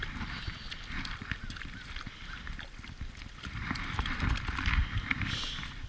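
A hooked spotted seatrout thrashing and splashing at the water's surface, with a brighter splash about five and a half seconds in, over low rumbling and bumps from handling the rod on the kayak.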